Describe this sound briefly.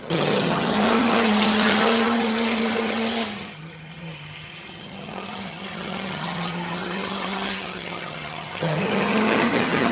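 Diesel drag trucks running hard down the strip, several separate runs cut together so the sound jumps abruptly from one to the next. The engine note in each rises and dips.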